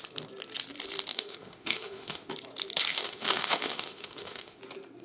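A shiny foil trading-card pack wrapper being torn open and crinkled in the hands, a rapid irregular crackling that is loudest about three seconds in and dies away near the end.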